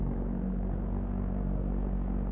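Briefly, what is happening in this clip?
Small propeller aircraft's piston engine droning steadily in flight, heard on board over the rush of wind.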